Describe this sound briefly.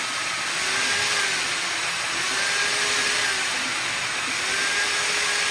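Drain-cleaning machine running steadily with a hissing rush. A tone repeatedly rises and falls over it in short swells, in two groups.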